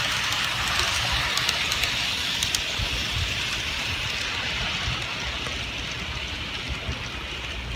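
N scale model passenger train running on its track: a steady whirring hiss with a few light ticks, fading as the train moves away.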